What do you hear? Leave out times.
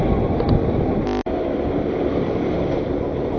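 Small 50cc two-stroke automatic scooter engine running at a steady, gentle cruise, heard with road and wind noise on the microphone.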